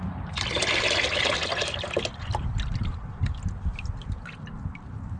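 Old engine coolant poured out of a plastic coolant overflow reservoir into a drain pan full of coolant: a splashing pour starting about half a second in and lasting about a second and a half, then dribbles and drips.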